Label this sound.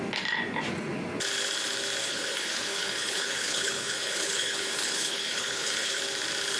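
hammer and belt grinder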